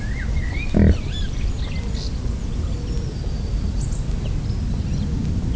During the open day at Brazier's Park, we discovered they are raising some pigs there in an orchard. The pigs were wonderful company, and so we hung out with them for a little while, listening to their small grunts and munching sounds, and the noises of folk passing by and remarking on the pigs. Very simple recording just made by leaving my EDIROL R-09 on the floor beside the field with the pigs in it.
United Kingdom, European Union, 6 May 2013, 13:30